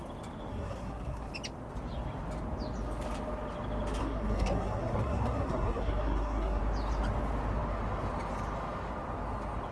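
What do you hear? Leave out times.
Young female canaries in a cage giving short, scattered chirps, with light clicks and wing flutters as they hop between perches.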